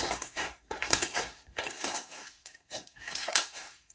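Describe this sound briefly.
Slime being kneaded and mixed by hand, with irregular bursts of sticky crackling and popping and short pauses between them.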